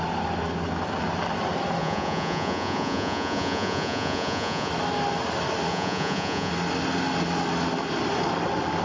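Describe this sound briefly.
Bobcat S185 skid steer loader's diesel engine running steadily while the loader works its lift arms and drives.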